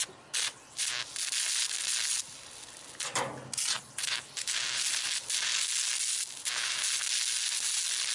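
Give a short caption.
Stick-welding arc from a 3/32-inch 7018 rod on quarter-inch steel.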